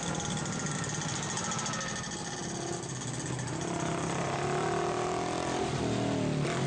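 Small motorcycle engine running with a rapid putter, its pitch rising and falling in the second half.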